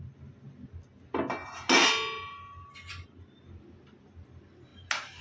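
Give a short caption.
Stainless steel plate set down on the stovetop: a short scrape.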